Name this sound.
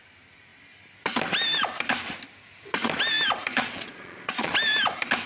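machine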